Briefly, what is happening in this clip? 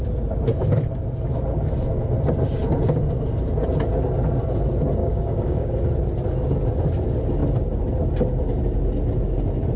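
A steady low rumble.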